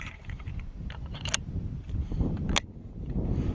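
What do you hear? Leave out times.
Martini-Henry carbine firing .577/450 rounds.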